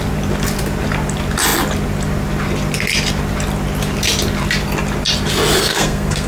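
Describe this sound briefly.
Close-up mukbang eating noises: a man sniffling and wiping his nose with a tissue.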